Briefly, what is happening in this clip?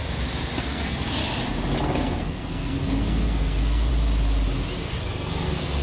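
City buses' engines running at a bus stop as buses pull away close by.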